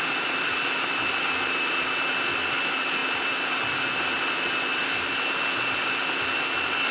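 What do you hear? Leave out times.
Electric food processor motor running at high speed, a steady whine over a rushing noise as it purées a thick chickpea and tahini paste.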